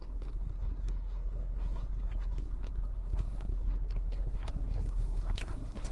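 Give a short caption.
Close-up chewing and biting of fried macaroni and cheese balls, with small wet clicks of the mouth, over a steady low rumble inside a car's cabin.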